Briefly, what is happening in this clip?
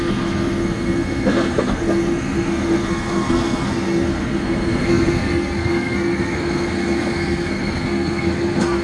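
Boeing 787-8's GEnx-1B jet engines running at low thrust, heard from inside the cabin as a steady hum with a constant tone.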